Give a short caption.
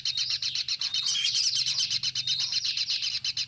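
Nestling bird calling without pause.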